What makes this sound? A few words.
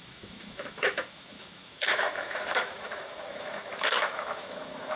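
cat toy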